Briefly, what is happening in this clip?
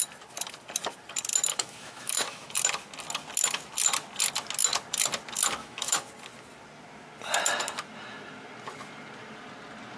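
Hand socket ratchet clicking in short irregular runs as it turns down the mounting bolts on a new front-axle four-wheel-drive actuator, tightening them by hand.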